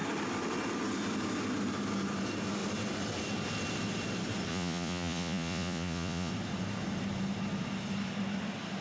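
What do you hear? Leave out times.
Boeing 777 freighter's twin jet engines at taxi power as the aircraft rolls past.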